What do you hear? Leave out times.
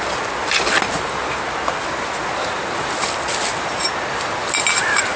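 A few short, sharp metallic clicks and clinks from small objects handled in the hands, coming in scattered clusters, some with a brief ring.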